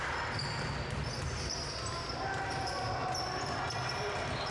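Basketball being dribbled on a hardwood gym floor during play, with sneakers squeaking in short high chirps, over a steady low rumble in the hall.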